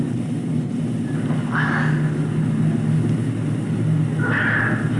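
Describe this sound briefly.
Steenbeck flatbed editing table running, heard through a camcorder microphone as a steady low machine hum, with a few short faint higher sounds over it.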